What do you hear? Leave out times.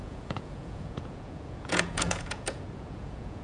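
Footsteps on a hard floor walking away, faint and evenly spaced.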